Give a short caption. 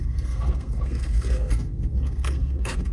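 A person chewing a mouthful of soft food close to the microphone, with scattered small wet clicks and smacks, over a low steady rumble.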